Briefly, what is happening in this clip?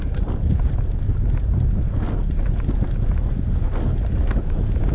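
Wind buffeting the microphone of a camera riding on a road bike at speed: a steady, loud low rumble with scattered faint clicks.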